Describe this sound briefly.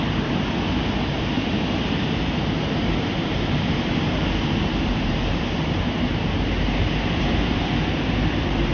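Steady hiss of heavy rain.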